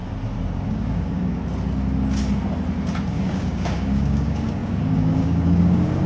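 Bus engine accelerating, heard from inside the passenger cabin. Its drone grows louder about half a second in and climbs in pitch, with a few sharp rattles in the middle.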